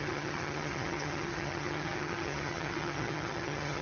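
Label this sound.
mechanical hum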